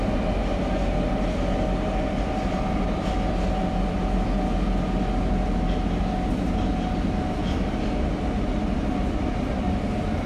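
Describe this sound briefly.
Interior running sound of a Tokyo Metro 02 series subway car: a steady rumble of wheels on rail with a motor whine.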